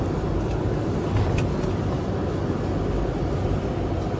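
4x4 truck engine running steadily, a low even noise with no rise or fall in pitch.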